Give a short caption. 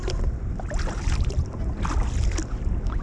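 Kayak paddling: a double-bladed paddle dipping into the water on alternate sides, making a steady run of splashes and drips.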